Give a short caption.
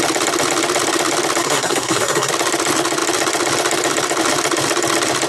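Electric sewing machine running steadily, its needle stitching fabric-wrapped rope onto the coiled wall of a rope bowl: a rapid, even ticking over a steady motor hum.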